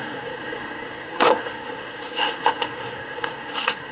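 A finned server heatsink set down into an aluminium chassis: one sharp metallic knock about one and a half seconds in, followed by a few faint clicks and a brief scrape as it is settled into place.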